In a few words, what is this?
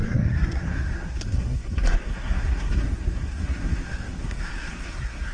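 mountain bike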